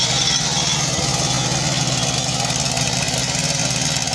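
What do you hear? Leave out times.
A 7.5 HP petrol engine on a walk-behind power weeder runs steadily under load as its rotary tines till soil.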